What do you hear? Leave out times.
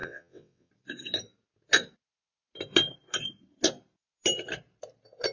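Metal tools and small metal parts clinking and knocking by hand: a string of short separate strikes with uneven pauses between them.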